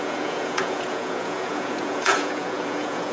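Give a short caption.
Screwdriver working on the screws of an HEI distributor cap's coil cover.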